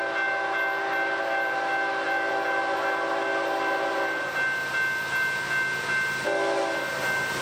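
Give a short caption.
Union Pacific diesel freight locomotive sounding its multi-chime air horn in four blasts, long, long, short, long: the grade-crossing signal.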